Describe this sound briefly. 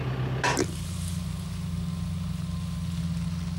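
Engine idling steadily with a low hum.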